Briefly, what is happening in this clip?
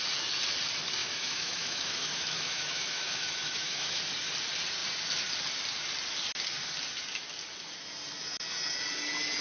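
Vintage Märklin H0 model trains running on stamped-steel M-track.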